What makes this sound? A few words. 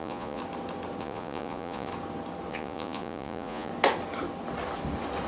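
click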